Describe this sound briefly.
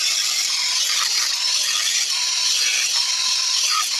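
Electric angle grinder with a cutting disc running at full speed and cutting through thin steel rods, a steady high whine with grinding noise.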